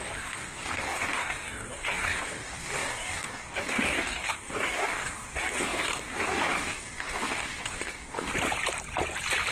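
Footsteps in boots wading and splashing through shallow floodwater, an irregular run of sloshing steps about one or two a second.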